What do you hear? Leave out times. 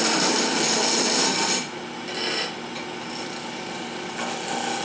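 Hand turning tool cutting a spinning wooden spindle on a wood lathe.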